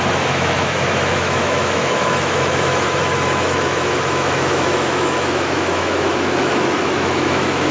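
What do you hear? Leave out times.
Loram rail grinder train grinding the rails as it approaches and passes: a steady hiss of grinding stones on the rail over the low hum of its diesel engines.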